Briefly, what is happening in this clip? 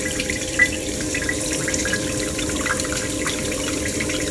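Water running steadily through a gold-cup concentrator's hose feed and swirling tube, with constant splashing and small drips, and a steady hum underneath.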